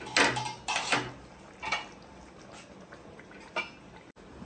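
Metal cookware clanking as a kadhai of cooking jackfruit curry is covered with its lid: two loud clanks about half a second and a second in, then lighter clinks near two and four seconds.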